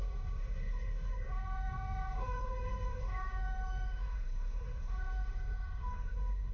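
Two-tone emergency siren alternating between a high and a low note about once a second, over the steady low rumble of the vehicle carrying the camera.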